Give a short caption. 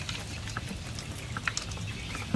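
Live shrimp being handled: scattered sharp taps and rattles as they flick against a plastic basket and are dropped into a styrofoam box, over a steady low rumble.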